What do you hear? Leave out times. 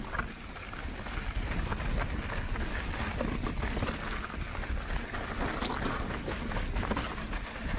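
Mountain bike being ridden over a rocky trail: tyres crunching over rock and gravel and the bike rattling, with scattered sharp knocks and a steady rush of wind on the microphone.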